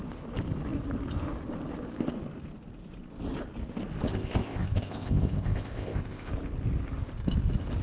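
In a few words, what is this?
wind and water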